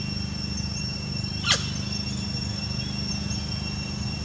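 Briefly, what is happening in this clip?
A steady, high insect drone, cricket- or cicada-like, over a low steady rumble, with a few faint high chirps.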